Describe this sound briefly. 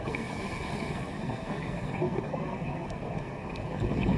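Scuba regulator breathing underwater, heard through a camera's waterproof housing.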